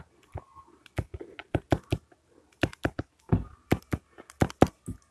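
Stylus tip tapping and clicking on a tablet's glass screen during handwriting: a soft, irregular run of small clicks, several a second.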